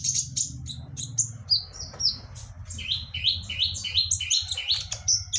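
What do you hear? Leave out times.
Male kolibri ninja (konin) sunbird singing in full voice (gacor): long, fast runs of high, thin twittering notes with hardly a break.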